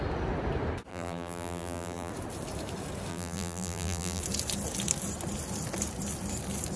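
Water spraying from a camper's outdoor shower sprayer onto a muddy hiking boot, a steady hiss that grows stronger about halfway through. A couple of light handling clicks come near the start.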